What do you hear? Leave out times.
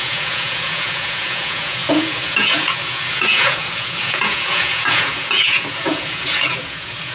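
Metal spatula scraping and tossing bean sprouts and mushrooms around a stainless steel wok in quick, irregular strokes, over a steady sizzle of frying.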